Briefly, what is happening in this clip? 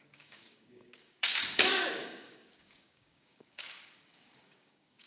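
Kendo exchange: sharp cracks of bamboo shinai and stamping feet.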